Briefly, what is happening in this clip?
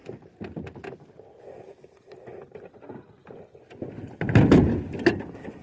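Small fishing boat moving on the water.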